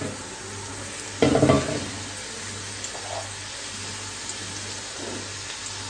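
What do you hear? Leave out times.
Chopped garlic sizzling in hot oil in a pot.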